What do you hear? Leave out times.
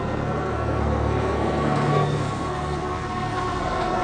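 Film soundtrack of a runaway diesel freight locomotive speeding along, the train noise growing steadily louder.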